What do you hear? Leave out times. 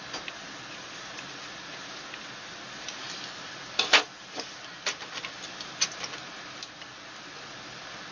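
Scattered light clicks and clinks from a soldering iron and solder being worked at the pins of a circuit board, over a faint steady hiss.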